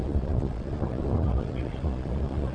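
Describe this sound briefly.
Busy pedestrian street ambience: passers-by talking, with wind rumbling on the phone's microphone.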